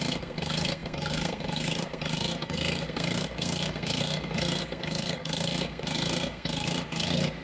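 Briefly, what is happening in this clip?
Racer 110 moped's small single-cylinder four-stroke engine, rebuilt with a 50 cc cylinder, running.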